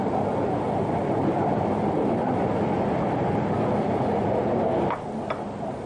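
Steady low rumbling din of a small eatery, with two sharp clinks near the end, after which the background turns a little quieter.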